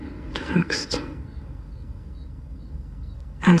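A short breathy whisper about half a second in, over quiet room tone with a faint, regular high chirping like crickets. A voice starts speaking near the end.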